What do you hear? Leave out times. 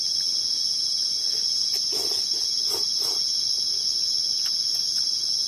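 A steady, high-pitched chorus of night insects trilling on one note. Over it, a few short bouts of slurping and eating sounds as instant noodles are eaten from a pot with chopsticks.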